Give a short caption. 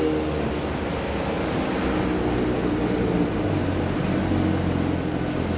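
City street traffic: a vehicle engine running with a steady low hum over general street noise.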